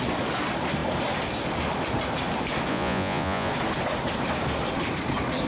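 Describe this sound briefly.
Hailstorm: hailstones pelting a roof and hard surfaces in a dense, steady clatter of countless small impacts.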